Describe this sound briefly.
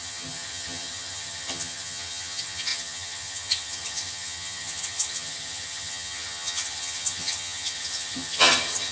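Breaded stuffed potato balls deep-frying in hot oil.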